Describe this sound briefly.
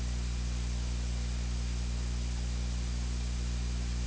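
Steady low electrical hum with a stack of overtones and a constant hiss, unchanging throughout, with no voice audible.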